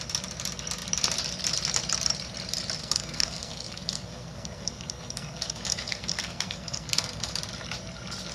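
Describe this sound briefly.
A large K'nex ball machine running: the motor-driven gears hum steadily while plastic balls roll and clatter through the plastic rods and connectors, giving constant clicks and knocks.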